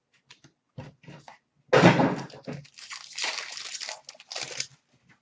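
Trading card pack wrapper torn open and crinkled, with cards handled: a few short rustles, then a louder tearing crinkle about one and a half seconds in lasting around a second, and more rustling until about four and a half seconds in.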